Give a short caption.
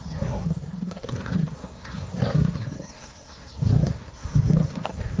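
Leopard feeding on a carcass, giving short low growls that come again and again at irregular intervals.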